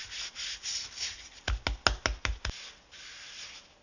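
Gloved hands rubbing flour over a block of noodle dough on a wooden board, a dry rubbing hiss. About halfway through comes a quick run of about six sharp pats of the hands on the dough, then the rubbing goes on briefly.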